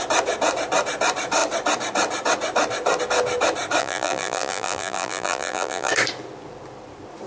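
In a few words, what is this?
jeweler's saw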